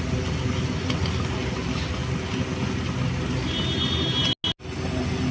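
Gas brazing torch flame hissing steadily while a copper suction-line joint on a refrigerator compressor is brazed. The sound cuts out for a moment about four and a half seconds in.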